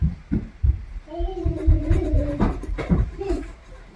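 A child humming softly, the pitch wavering up and down, over a few low knocks and rubbing of drawing on paper in the first second.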